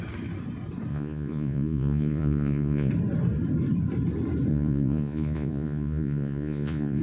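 Airliner's landing rollout heard from inside the cabin: a steady low rumble of wheels on the runway and engine noise, growing louder about one and a half seconds in and holding as the aircraft decelerates.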